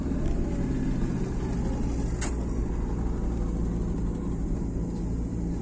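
Steady engine and road rumble of a moving vehicle, heard from inside its cabin. A single short click comes about halfway through.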